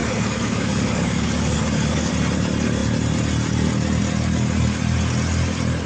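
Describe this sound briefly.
Motorcycle engine running at road speed with wind rushing over the microphone; the engine note shifts in pitch now and then as it speeds up and eases off.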